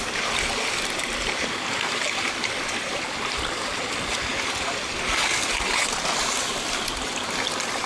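Shallow stream water trickling and sloshing as hands stir through wet leaf litter on the stream bed, with small rustles and splashes. About four and a half seconds in, a louder stretch of stirring.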